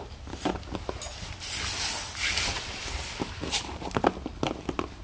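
Patterdale terrier gnawing and licking at a lidded plastic peanut butter jar held between her paws, trying to get it open: irregular clicks and scrapes of teeth and claws on plastic, with a longer rustling scrape in the middle.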